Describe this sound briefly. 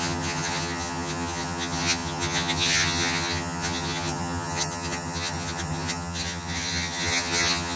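Mini canister stove burning steadily under a stainless steel pot.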